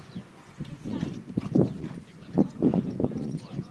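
Hoofbeats of a ridden horse moving round a jumping course: a run of dull, irregular thuds that grows louder from about a second in.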